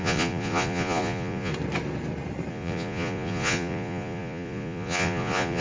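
A deck of tarot cards being shuffled by hand: irregular sharp clicks and flicks as cards slap against the deck, with a cluster right at the start and the loudest snaps about five seconds in.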